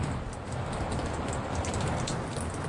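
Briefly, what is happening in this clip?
Recorded raindrops falling on a porch: many separate drips tapping over a steady rain hiss, the samples layered on top of one another and placed left and right around the listener.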